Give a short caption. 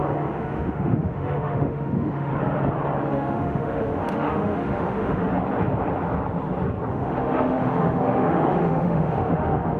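A light biplane's piston engine and propeller running steadily as it comes in low to land.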